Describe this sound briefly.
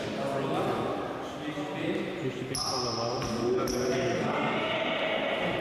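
Basketball bouncing on a sports-hall floor during play, with players' voices and several short high-pitched squeaks or tones, echoing in a large gym.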